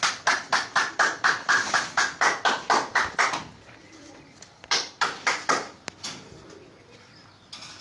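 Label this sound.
hand clapping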